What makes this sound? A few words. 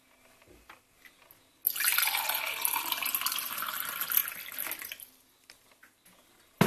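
pouring water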